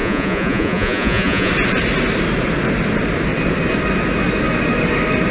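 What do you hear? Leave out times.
Koleje Śląskie electric multiple unit pulling out on departure: a steady train rumble.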